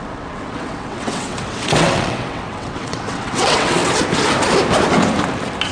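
A thump about one and a half seconds in, then a backpack's zipper being pulled in short rasping strokes for about two seconds, with the fabric and padding of the pack being handled.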